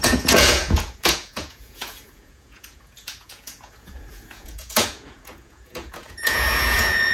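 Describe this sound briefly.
Cordless drill/driver driving screws through a wooden shelf into window trim.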